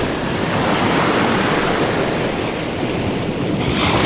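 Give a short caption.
Gentle sea waves breaking around rocks and washing up a sand-and-pebble shore. There are four swells of surf, each rising and fading back into the hiss of the water.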